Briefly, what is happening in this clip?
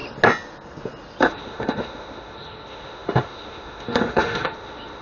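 Wooden blocks, a flat steel bar and steel chain being handled and set down on a wooden workbench: a string of irregular knocks and clanks.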